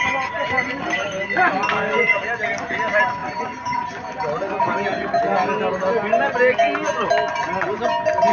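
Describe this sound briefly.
A crowd of people talking over one another, with bells on passing pack ponies and mules ringing steadily through it.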